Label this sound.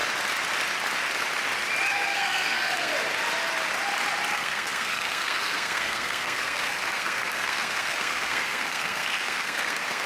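applause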